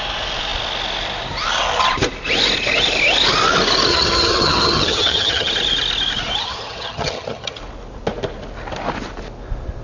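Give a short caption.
Traxxas Stampede 4x4 RC truck's Turnigy 3665 brushless motor on a 3S LiPo, whining at high pitch as it rises and falls with the throttle over two long runs. A few sharp knocks come in between.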